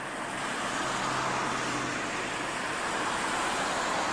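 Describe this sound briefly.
Cars driving on slush-covered roads, with a steady rushing tyre noise.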